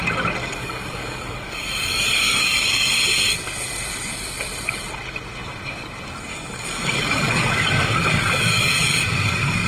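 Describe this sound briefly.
A scuba diver breathing through a regulator underwater.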